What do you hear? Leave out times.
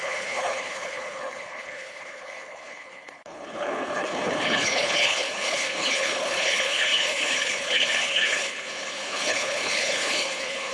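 High-speed trains passing one after another. First an LNER Azuma's rushing noise and whine fades away. After a sudden cut, a Hull Trains Class 802 approaches, rushes past with its whine falling in pitch, and dies away. After another cut, a Thameslink Class 700 electric unit runs in.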